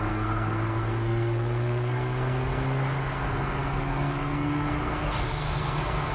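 Rear-mounted 1.9-litre Volvo 16-valve turbo four-cylinder engine pulling under load, its pitch rising slowly and steadily for about six seconds. Around five seconds in, a hissing rush comes in as the rising tone stops.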